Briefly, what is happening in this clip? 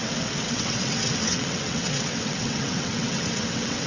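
Steady rush of airflow and air-conditioning noise inside an airliner cockpit in cruise flight, with a few faint clicks.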